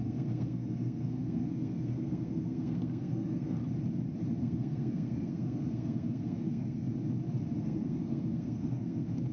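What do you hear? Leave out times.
Jet airliner cabin noise while climbing out after takeoff: a steady, even rumble of engines and rushing air, heavy in the low end.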